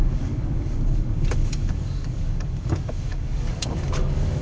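Car driving slowly through town, heard from inside the cabin: a steady low rumble of engine and tyres, with a few light, irregular clicks.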